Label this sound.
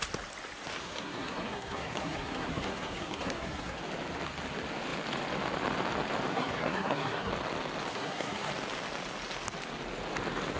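rain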